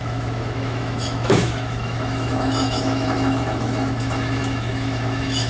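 Steady low mechanical hum of the ship's onboard machinery, with one sharp knock about a second in.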